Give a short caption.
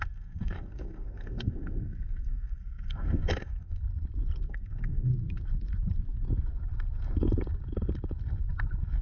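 Underwater sound while freediving: gurgling water and bubbles with a low rumble and many scattered sharp clicks and knocks.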